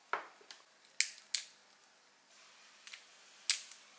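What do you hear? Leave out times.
Black pepper being ground over the food: a series of sharp, short crunching clicks in irregular groups as the pepper mill is twisted.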